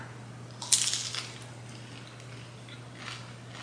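A bite into a slice of soft cookie topped with potato chips, pickles and bacon: one sharp crunch about a second in, then a few faint chewing crunches.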